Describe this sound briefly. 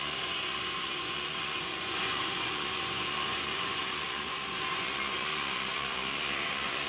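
Sawmill band saw running steadily as it splits a large rubber-wood log lengthwise: a continuous hiss and whine over a steady machine hum.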